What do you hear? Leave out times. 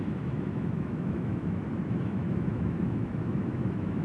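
Surf breaking on a sandy beach: a steady low roar with no distinct wave-by-wave surges.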